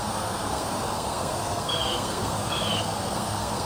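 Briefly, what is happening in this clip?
Outdoor nature sound.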